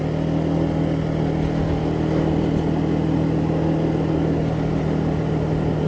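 Honda Dio scooter engine running at a steady speed while riding, its note holding even throughout.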